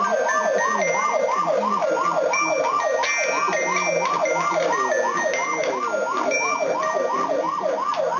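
A siren switching from a slow falling wail into a fast yelp: rising and falling sweeps about three times a second, continuous and loud.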